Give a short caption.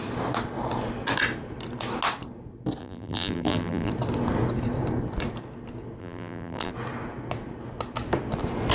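LEGO plastic bricks clicking and clattering as pieces are picked up and pressed together: irregular small clicks and light rattles.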